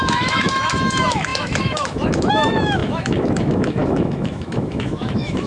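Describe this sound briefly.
Crowd of spectators shouting and cheering.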